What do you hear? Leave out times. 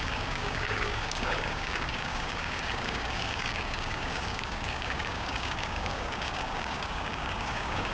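Electric mountain bike riding along a gravelly path: tyres crunching and crackling over grit, with wind rumbling on the microphone.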